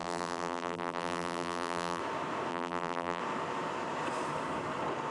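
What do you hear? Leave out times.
R62A subway train running at speed along the tracks, heard from inside the front car: a continuous loud rumble and rattle of wheels on rail.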